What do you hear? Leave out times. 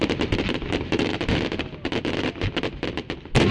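Fireworks display: a dense, rapid barrage of shell bursts going off one after another.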